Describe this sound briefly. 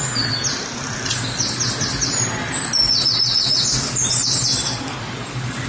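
A woodland songbird singing.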